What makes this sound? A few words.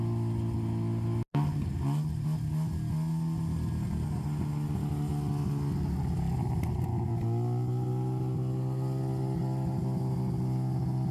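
car engine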